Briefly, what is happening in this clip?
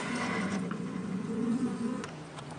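Honey bees buzzing in a small cluster inside a wooden bait hive, a steady hum.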